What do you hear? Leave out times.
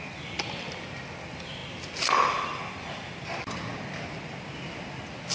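Cleaver chopping cauliflower on a round wooden chopping block: a few sharp, widely spaced strikes.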